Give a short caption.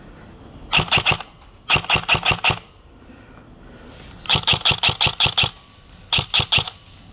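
Airsoft electric rifle (AEG) firing short full-auto bursts of rapid clicking shots.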